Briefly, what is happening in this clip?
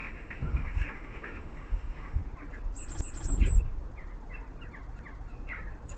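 Small garden birds chirping, many short chirps in quick irregular succession.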